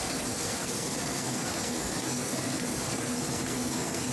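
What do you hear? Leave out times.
Heidelberg Printmaster PM 46-2 two-colour sheet-fed offset press running steadily: a constant hum under a dense, even mechanical whirr.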